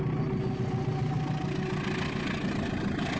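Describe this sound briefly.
KAI diesel locomotive passing close by at the head of a long passenger train.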